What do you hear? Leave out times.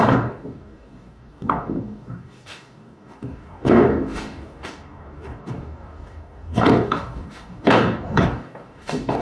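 Clunks, knocks and scrapes of a front coil spring and steel suspension parts being worked into place in a Saab 900's front wheel arch.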